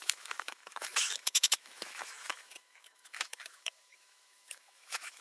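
Short wooden knocks, clatters and scrapes of timber posts, braces and wedges being handled and fitted, with a quick run of knocks about one and a half seconds in.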